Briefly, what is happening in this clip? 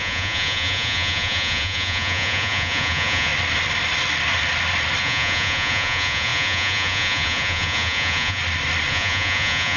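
A Mini car being driven at a steady pace along a winding road, its engine running with a steady drone mixed with wind and road noise over the bonnet-mounted camera.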